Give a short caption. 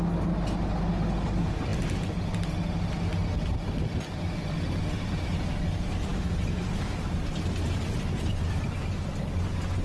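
Ikarus 280.54 articulated bus's diesel engine running steadily under way.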